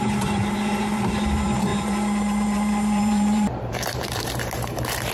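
Coffee dispensing machine running with a steady low hum, which stops abruptly a little over halfway through. After it come clicks and crinkles of a plastic snack wrapper being handled.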